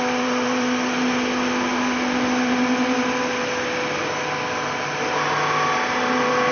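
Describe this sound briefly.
Steady drone of running machinery: a constant low hum with a higher whine above it, over a broad hiss.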